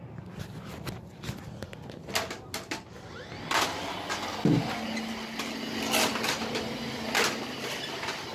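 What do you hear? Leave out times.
Handling noise from a phone being carried: scattered clicks, knocks and rubbing over a low hiss.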